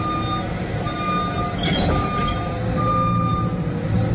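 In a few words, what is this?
backup alarm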